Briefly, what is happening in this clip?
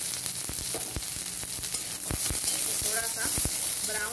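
Sliced onion and garlic cloves sizzling in hot mustard oil in a kadhai, with a steady frying hiss. A metal spatula stirs them, clicking and scraping against the pan.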